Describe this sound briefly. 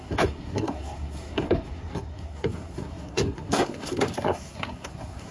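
Plastic rear fender flare being pulled off a Jeep Wrangler.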